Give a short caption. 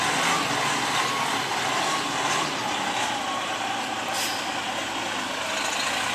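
Semi-truck's diesel engine running as the tractor manoeuvres a container trailer.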